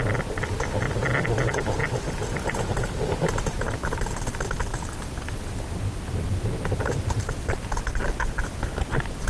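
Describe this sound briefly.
Irregular clicking and crackling picked up underwater by a camera towed behind a trolled crankbait, over a low steady rush of water flow.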